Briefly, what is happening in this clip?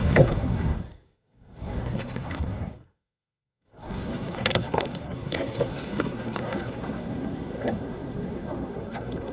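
Steady wind and water noise on an open fishing boat, with scattered light clicks and taps from handling rod and tackle.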